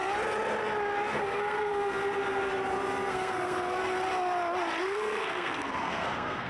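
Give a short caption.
Several drift cars drifting together: high-revving engines rising and falling in pitch, over and across one another, with tyres squealing.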